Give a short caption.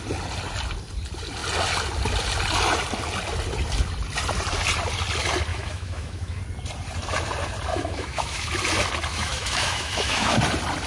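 Pond water splashing and sloshing as a person wades through it hauling a net.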